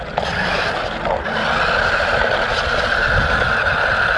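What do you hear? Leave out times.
Budget RC car's electric motor and gears whining, with its tyres rolling over rough paving, picked up by the camera mounted on the car. The whine holds steady and drops out briefly several times as the throttle is eased off and reapplied.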